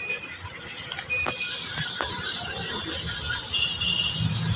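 Ambience around a cage of pigeons: a steady high-pitched hiss with a few faint short chirps, and two sharp clicks about a second and a half and two seconds in.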